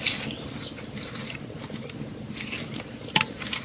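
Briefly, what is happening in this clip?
Wet squishing and irregular sticky clicks of hands rubbing spice paste into whole climbing perch in a steel bowl.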